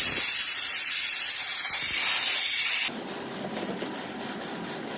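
Compressed-air blow gun hissing steadily as it blasts the cylinder barrel's cooling fins dry, cutting off suddenly about three seconds in. Faint clicks follow in the quiet.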